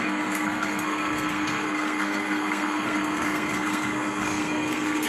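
Steady hum with an even hiss, like a room appliance running, and a few faint ticks.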